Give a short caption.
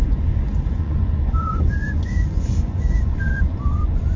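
Steady low rumble of a car driving slowly, heard from inside the cabin, with engine and tyre noise.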